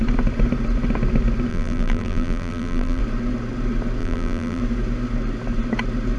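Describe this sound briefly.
Steady cockpit drone of a Cessna Citation X business jet in flight: engine and airflow noise heard inside the cockpit.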